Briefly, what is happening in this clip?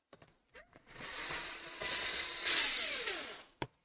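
Cordless electric screwdriver backing out the screws on a laptop's bottom panel. It runs in about five short spells, each spinning up to a steady whine and winding down, with a few light clicks between.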